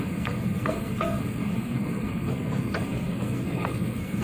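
Diced onions sizzling steadily in hot ghee in a pan, stirred with a wooden spoon that gives a few short scrapes and taps against the pan.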